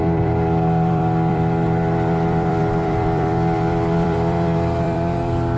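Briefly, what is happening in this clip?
Small boat's outboard motor running at steady speed under way, a loud, even hum with a strong, unchanging pitch.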